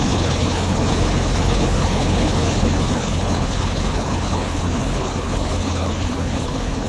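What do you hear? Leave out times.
Light aircraft piston engine running with a loud, steady low drone.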